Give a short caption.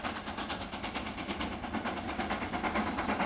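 Steam locomotive hauling passenger coaches, approaching and growing louder.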